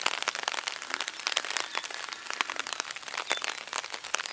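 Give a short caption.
Rain falling on an umbrella held over the microphone: a steady, dense crackle of small drop hits.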